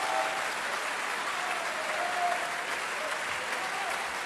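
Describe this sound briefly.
Theatre audience applauding a ballet dancer's bow, with voices calling out over the clapping.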